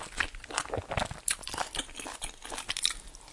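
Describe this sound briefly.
Close-miked eating: a person biting and chewing soft dumplings dipped in sauce, with many quick wet mouth clicks and smacks.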